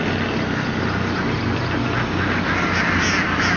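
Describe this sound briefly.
A large flock of domestic ducks quacking in a busy, overlapping chorus.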